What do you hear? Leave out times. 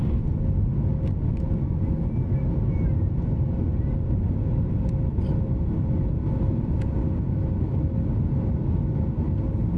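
Boeing 737 MAX 8's CFM LEAP-1B turbofan engines at takeoff power, heard inside the cabin beside the wing.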